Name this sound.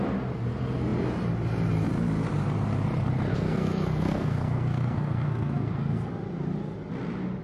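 motor vehicle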